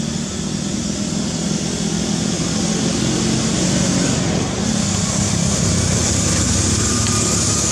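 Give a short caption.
A motor vehicle's engine running steadily.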